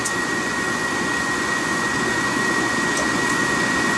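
Snyder General GUA gas furnace's combustion blower running steadily, with a thin high whine on top, during a trial for ignition in which the gas valve is powered but the burner never lights. The technician puts the failed ignition down to a gas supply problem or a failed gas valve.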